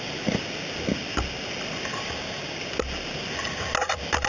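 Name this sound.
ice axe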